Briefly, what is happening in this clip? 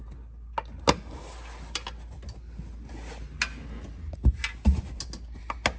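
Small metal D-rings and clips on a canvas hood clicking and rattling as they are handled and clipped up by hand, with irregular sharp clicks, over a low steady hum.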